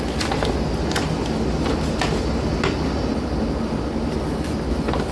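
Paper sheets of a user manual and an invoice being handled, with about five short sharp rustles or clicks, over a steady low hum.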